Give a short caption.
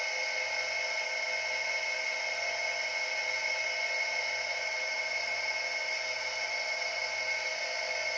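Small electric water pump running dry on the bench with no water connected, its motor giving a steady high-pitched whine with a low hum beneath.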